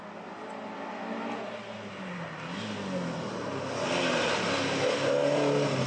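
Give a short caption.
Race car engine approaching and driving through a hairpin on a hill climb, getting louder, its revs rising and dropping through gear changes. After a short cut, an engine is heard accelerating again with climbing revs.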